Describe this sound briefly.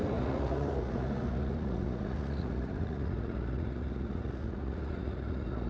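Motorcycle engine accelerating hard through the gears. Its pitch climbs and drops back at each gear change several times, over a steady rush of wind and road noise.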